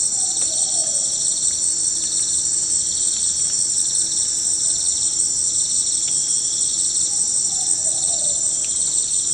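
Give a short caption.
Night rainforest insect chorus: a steady, dense high-pitched trilling from many insects.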